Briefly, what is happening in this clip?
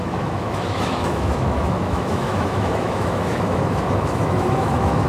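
San Diego Trolley light rail train of Siemens SD100 cars passing close by on street track, its wheels rumbling on the rails.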